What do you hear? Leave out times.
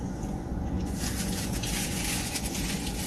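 Close-up chewing of chili cheese fries, wet crackly mouth sounds that come and go, over a steady low hum.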